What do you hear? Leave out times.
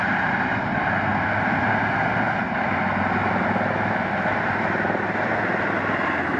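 John Deere S690 combine harvesting and unloading corn while the John Deere 9410R tractor runs alongside with the grain cart.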